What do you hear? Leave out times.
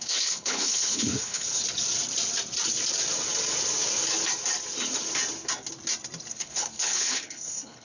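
Metal kitchenware, pans and utensils, clattering and clinking in a string of sharp knocks.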